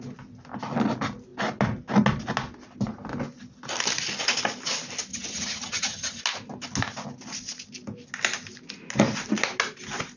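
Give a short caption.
Close-up paper crafting sounds: paper rustling and crinkling under the hands, a paper sticker being peeled and pressed down onto a journal page, with small taps and clicks.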